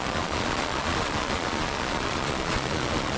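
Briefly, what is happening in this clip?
Ocean surf washing against a shore of rounded stones.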